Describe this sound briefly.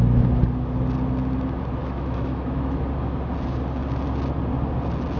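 Mazda Roadster's four-cylinder engine and tyre noise while driving.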